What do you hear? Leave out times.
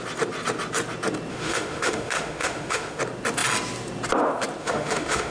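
Chef's knife mincing garlic on a wooden cutting board.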